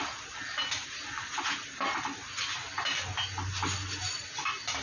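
Light clicks and knocks as cooked paniyaram are lifted out of the wells of a cast-iron paniyaram pan and set on a plate. About a dozen short, scattered taps.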